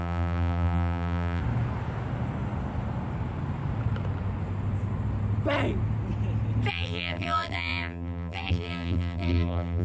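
Steady low hum of a motor vehicle engine running on the street beside the course, over road traffic. About five and a half seconds in comes a short shout, followed by high, wavering vocal cries to the end.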